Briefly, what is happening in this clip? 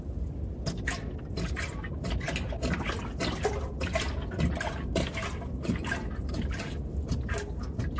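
Universal coolant being poured into a race car's ice-tank cooling reservoir: irregular glugs and drips of liquid.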